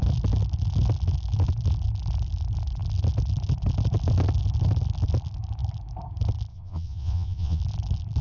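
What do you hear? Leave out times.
Wind buffeting the microphone as a heavy, continuous low rumble, over the crunch and rattle of a mountain bike's tyres and frame running fast down a rough gravel track, with many small clicks and knocks.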